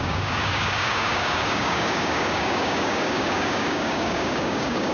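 Rocket Lab Electron's nine Rutherford first-stage engines firing at full thrust just after liftoff: a loud, steady rushing noise.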